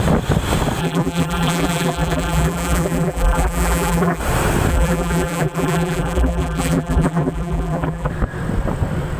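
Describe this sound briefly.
Bus engine and road noise heard from inside a moving bus with an open window.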